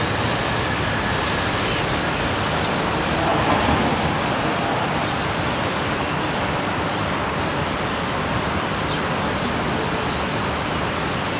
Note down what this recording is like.
A lot of Starlings in autumn, Zoom H6 canon microphone